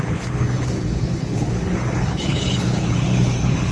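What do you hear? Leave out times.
Dust-storm wind buffeting the microphone as a steady low rumble and rush.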